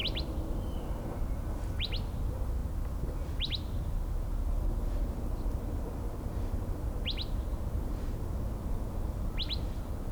Prta del Bosque, Bosques del Refugio, León, Gto., Mexico - En el camino del Cerro Gordo.
On the way to Cerro Gordo.
Some birds, very distant traffic, some flies or mosquitoes, some other animals, a closer vehicle, and the footsteps of someone who passed by on the path made of stones are heard.
I made this recording on september 13th, 2022, at 10:23 a.m.
I used a Tascam DR-05X with its built-in microphones and a Tascam WS-11 windshield.
Original Recording:
Type: Stereo
Se escuchan algunos pájaros, tráfico muy lejano, algunas moscas o zancudos, algunos otros animales, algún vehículo más cercano y los pasos de alguien que pasó cerca por el camino empedrado.
Esta grabación la hice el 13 de septiembre 2022 a las 10:23 horas.